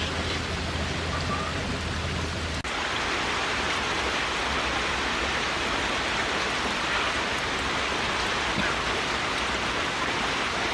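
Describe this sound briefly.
A steady, even hiss of noise, like falling rain.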